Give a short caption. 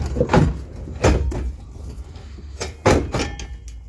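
Rusty steel dash support bar of a Ford Festiva being wiggled off its mounting stud: irregular clanks and scrapes of metal on metal.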